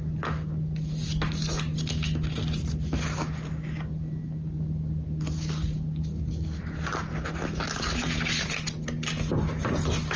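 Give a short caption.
Irregular rustling and crinkling as a paper booklet and plastic pouches are handled.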